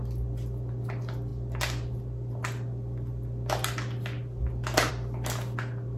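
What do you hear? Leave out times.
Crinkling and rustling of a white paper packet being handled and unfolded.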